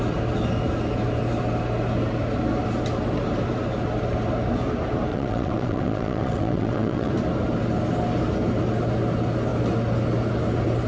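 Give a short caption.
Busan Subway Line 1 train running steadily on an above-ground stretch, heard from inside the car: an even rumble of wheels on rail with a constant low hum underneath.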